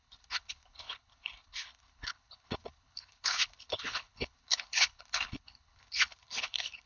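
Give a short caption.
Origami paper being handled and creased: a run of short, crisp paper rustles and clicks.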